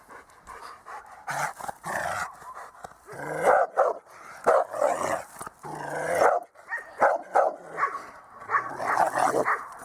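A Rottweiler barking over and over in quick bouts, starting about one and a half seconds in and easing off near the end.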